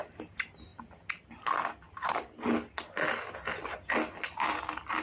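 Close-miked chewing of crunchy food: crisp crunches about twice a second with small wet mouth clicks between them.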